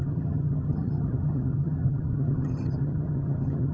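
Steady low rumble of a car's engine and tyres on the road, heard from inside the cabin as it drives along.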